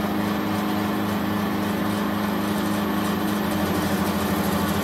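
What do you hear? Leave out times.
Thojomech TFC11 CNC milling machine cutting aluminium with a 12 mm four-flute end mill, 3 mm deep.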